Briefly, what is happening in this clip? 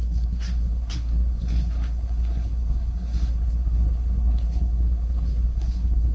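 Passenger train running slowly into a station, heard from inside the carriage: a steady low rumble with a few faint steady tones over it and scattered short clicks and knocks from the wheels on the track.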